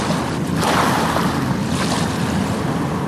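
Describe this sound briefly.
Steady low rushing background noise.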